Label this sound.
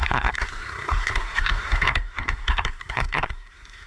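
ATV engine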